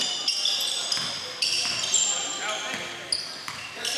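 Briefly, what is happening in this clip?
Live basketball play on a hardwood gym court: a ball bouncing, sneakers squeaking and players calling out in an echoing hall.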